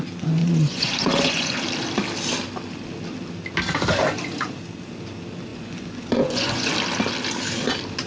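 Salt brine being scooped with a metal jug from a plastic basin and poured into a plastic jar packed with peppers, filling the pickle jar. Water splashes and trickles in three spells, with a few light knocks of the jug.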